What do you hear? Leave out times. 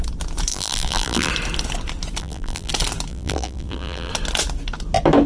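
Foil wrapper of a Panini baseball card pack crinkling and tearing as fingers pick at its crimped seal.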